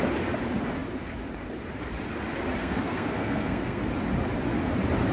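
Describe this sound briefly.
Sea waves washing against the shore.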